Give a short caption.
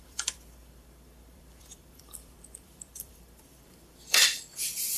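Scissors snipping through prepreg carbon fiber fabric in a run of quick crunchy cuts.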